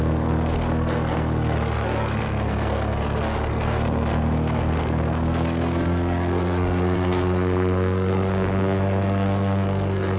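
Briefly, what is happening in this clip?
Airboat's engine and air propeller running loud and continuous.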